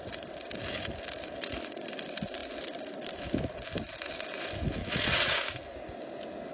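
Offal and meat sizzling and crackling on a wire grill over an Iwatani compact gas burner, with a steady rush of the burner's flame underneath. A brief rush of wind noise comes about four and a half seconds in.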